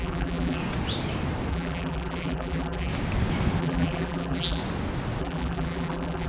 Mahale NP, Tanzania - ambiant birds and waves
Recorded on Mini-disc (back in the day!)
December 2006